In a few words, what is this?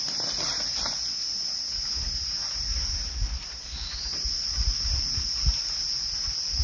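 insect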